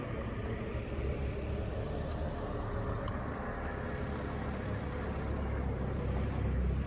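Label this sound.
ambient noise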